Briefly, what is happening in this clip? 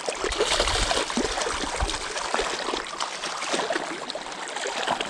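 Water trickling and lapping among shoreline rocks, with a steady crackle of rustling and handling close to the microphone.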